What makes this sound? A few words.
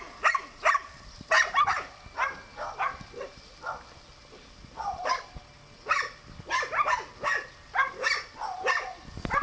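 dog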